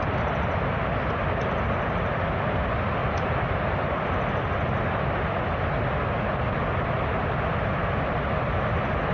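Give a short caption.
Steady roar of high-volume water rushing down the Oroville Dam spillway: an even, unbroken rushing noise with no rise or fall.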